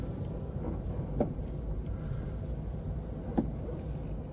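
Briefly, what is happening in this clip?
Steady low rumble of a car heard from inside its cabin.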